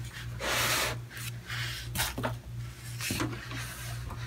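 Hands handling and sliding metal server cases across a tabletop: a scrape as a case slides, a little under a second in, and a few light knocks, over a steady low hum.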